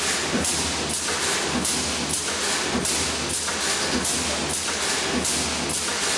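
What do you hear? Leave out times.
Dowel basket side frame welding line running, with a quick, even rhythm of mechanical thumps over a constant hiss and low hum.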